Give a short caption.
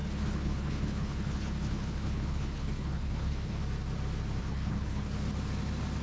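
Nissan 300ZX Z32's 3.0-litre VG30DE V6 started: a brief crank.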